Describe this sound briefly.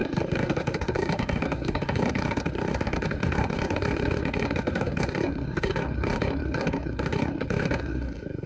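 Honda CT90's small single-cylinder four-stroke engine kick-started on its new OEM coil and condenser.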